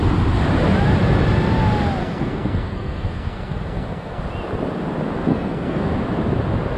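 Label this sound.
ocean waves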